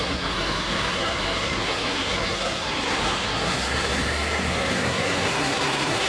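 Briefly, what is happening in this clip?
Iveco Acco garbage truck's diesel engine running.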